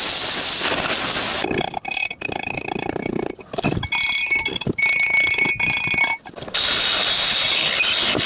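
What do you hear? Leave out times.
Gas torch flame hissing steadily as it heats the rusty steel of an old tram rail.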